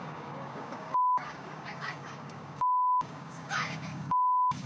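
Three short censor bleeps, single steady tones that blank out the speech, the second and third a little longer than the first, with faint talk and steady background noise between them.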